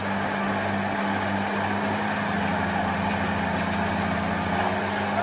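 Heavy truck engine running steadily at a constant pitch, with faint voices in the background. The sound cuts off suddenly near the end.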